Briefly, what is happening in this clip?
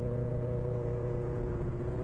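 Motorcycle engine under way, its pitch falling and climbing again several times as the throttle is rolled off and back on through a run of bends, over a steady rush of wind.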